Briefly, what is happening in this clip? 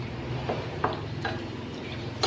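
Spoons and chopsticks clinking against ceramic rice bowls while eating: a few scattered light clinks.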